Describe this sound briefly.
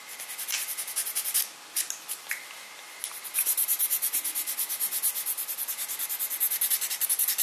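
Nail file rasping back and forth over the tip of a hardened flour-built artificial nail in quick, short strokes, with a few small clicks.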